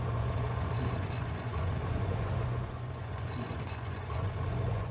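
Tractor engine running steadily with a strong low hum.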